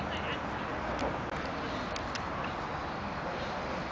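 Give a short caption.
Steady outdoor urban background noise: a continuous rumble of traffic.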